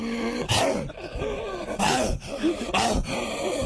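A man's voice imitating a vicious dog, barking and snarling in several short bursts.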